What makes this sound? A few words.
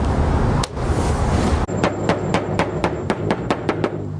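hammer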